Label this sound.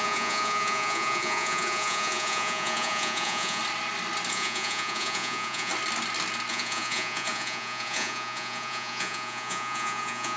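meat grinder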